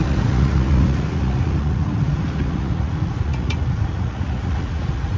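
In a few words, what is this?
traffic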